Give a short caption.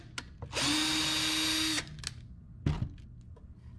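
Cordless drill whining at a steady pitch as it works into the wooden roof board of a bird feeder.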